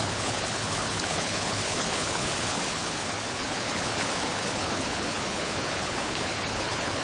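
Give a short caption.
Steady rush of river rapids, an even roar of whitewater, with a few sharp clicks.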